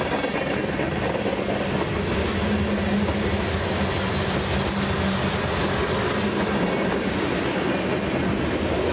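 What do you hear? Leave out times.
Loaded coal hopper cars of a freight train rolling past, a steady loud rumble of steel wheels on the rails.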